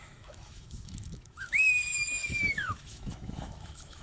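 Water splashing and sloshing at the surface as a sailfish is let go from the side of a jet ski. About two seconds in comes a loud, high whistle, held for about a second and then sliding down in pitch.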